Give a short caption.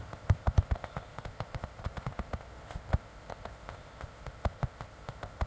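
Fingertips typing on a smartphone touchscreen.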